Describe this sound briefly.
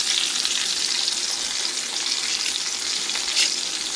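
Ribeye steak sizzling steadily as it sears in oil in a stainless steel skillet, with a few knocks of handling.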